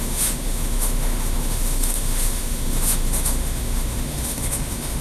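Ballpoint pen writing on paper: faint, irregular scratching strokes as words are written out by hand.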